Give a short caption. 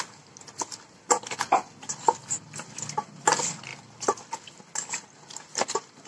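A hand mixing spice-pasted rohu fish heads in a steel bowl: irregular wet squelches and sharp clicks as fingers and a bangle knock against the bowl.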